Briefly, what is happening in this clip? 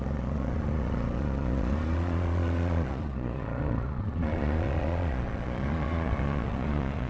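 Dirt bike engine running under throttle while the bike is ridden, its pitch rising and falling again and again as the rider opens and closes the throttle.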